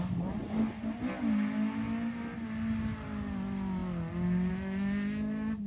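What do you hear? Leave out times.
Rally car engines at full throttle, the revs climbing and dropping again and again through gear changes as cars pass, in several short clips.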